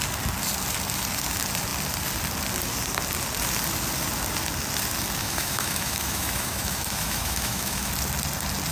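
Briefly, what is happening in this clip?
Barbecue grill cooking chicken drumsticks and corn: a steady crackle and sizzle, with irregular sharp pops.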